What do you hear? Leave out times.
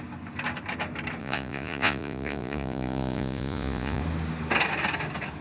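Kobelco SK35SR mini excavator's diesel engine running under hydraulic load while its bucket digs into grassy soil, with scattered knocks and scrapes from the bucket and arm.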